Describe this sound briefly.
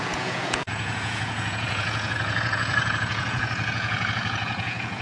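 A Grumman TBM Avenger's Wright R-2600 fourteen-cylinder radial engine running at takeoff power during the takeoff roll and climb-out.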